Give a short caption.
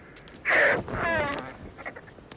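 Turkey vultures giving a string of short, raspy hissing calls, about half a dozen, some with a grating pitched edge, and faint clicks between them.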